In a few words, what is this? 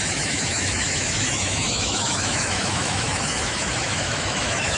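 floodwater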